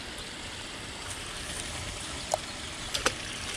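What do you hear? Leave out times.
Steady outdoor wash of a shallow creek's flowing water with a low rumble of wind on the microphone, and a few faint ticks.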